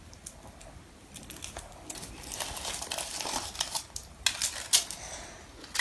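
Foil wrapper of a Chupa Chups chocolate egg crinkling and tearing as it is peeled off by hand. The small crackles grow louder from about two seconds in and stop shortly before the end.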